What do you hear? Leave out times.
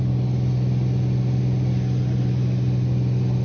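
Single-engine propeller plane's engine and propeller droning steadily in cruise, heard inside the cockpit: a loud, even low hum that does not change.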